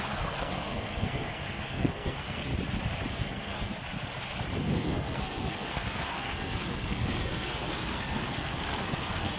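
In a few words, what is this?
boat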